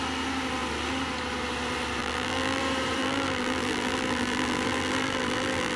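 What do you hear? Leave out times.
John Deere farm tractor's diesel engine working under load as it pulls a disc harrow through the soil, with a slightly wavering pitch.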